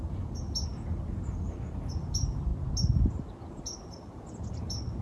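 A cricket chirping: short high chirps repeating about every half second over a steady low rumble, with a louder low thump about three seconds in.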